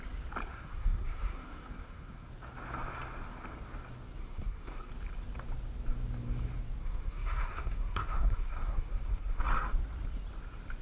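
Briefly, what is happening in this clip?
Water splashing and sloshing around a plastic sit-on-top kayak as it is paddled into the shallows and climbed out of, with several louder splashes.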